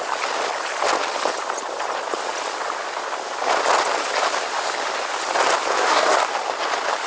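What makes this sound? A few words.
footsteps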